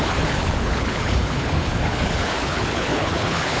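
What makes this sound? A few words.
wind and wake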